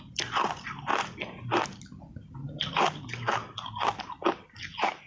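Close-miked crunching and chewing of a mouthful of hard block ice coated in matcha powder: many sharp crunches in irregular runs, with a short pause about two seconds in.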